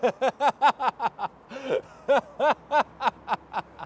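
A man laughing out loud: a long run of quick, even 'ha' sounds, about five a second, broken by a gasping in-breath about two seconds in.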